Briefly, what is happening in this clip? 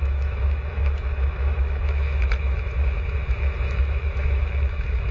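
Loud, steady wind rumble on the microphone of a camera riding along on a moving bicycle, with small ticks and knocks from the ride.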